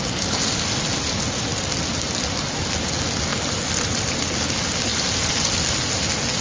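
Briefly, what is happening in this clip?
Steady hiss of rain mixed with steaks sizzling on a hot griddle, with a few light clicks from tongs and scissors.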